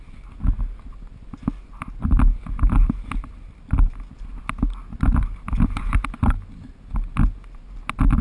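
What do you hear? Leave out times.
Skis scraping and swishing over firm snow through a run of turns.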